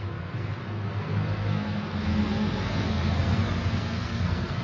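A motor vehicle engine running steadily with a low hum, growing a little louder about a second in.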